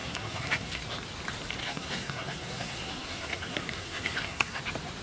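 Puppies giving short, scattered whimpers and yips, mixed with light irregular clicks and rustles.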